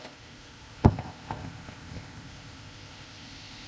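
Small metal finds being handled in a metal mint tin: one sharp tap about a second in and a few lighter clicks, over a steady low hum.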